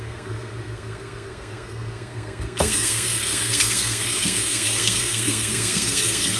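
Bathroom sink tap turned on about three seconds in, water running steadily into the basin as the shaver leans down to rinse his razor.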